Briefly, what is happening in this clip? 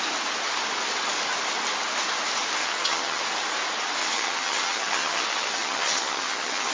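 Steady rain falling: an even hiss with many sharp individual drop impacts scattered through it.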